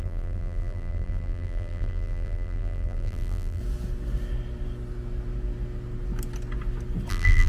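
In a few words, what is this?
car engine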